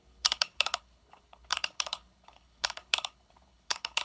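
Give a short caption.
Hand-cranked manual coffee grinder being turned.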